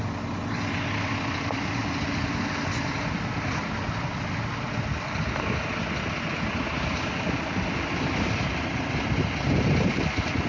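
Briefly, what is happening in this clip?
Scania R450 truck's diesel engine idling steadily.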